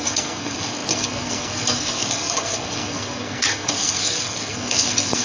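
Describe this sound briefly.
Long steel spoon stirring sugar and water in a stainless-steel kadhai, scraping and clinking against the metal now and then.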